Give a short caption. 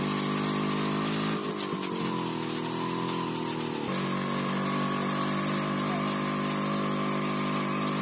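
Motorcycle engine running steadily while riding.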